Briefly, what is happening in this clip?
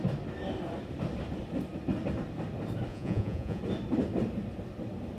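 Running noise heard inside a Kashii Line commuter train (a BEC819 battery electric unit) moving at speed.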